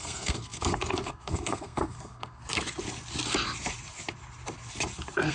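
Paper inserts and coupons being handled: scattered light rustles and taps, with a short steadier rustle near the end.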